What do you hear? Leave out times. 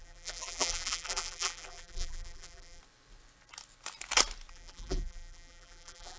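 Foil wrapper of a 2021 Topps All-Star Rookie Cup baseball card pack being torn open and crinkled by hand.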